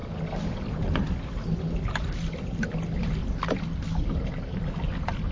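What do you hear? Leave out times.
Small waves lapping and slapping against a bass boat's hull in irregular little ticks, over a steady low hum.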